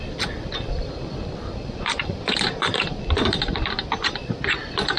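Rapid, irregular metallic clicks and taps of a utensil working in an aluminium mess tin of rice cooking over a campfire, densest in the second half.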